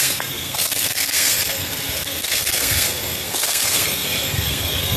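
Footsteps crunching through a thick layer of dry fallen bamboo leaves and twigs, with about four short rustling crunches. A single sharp click comes just after the start.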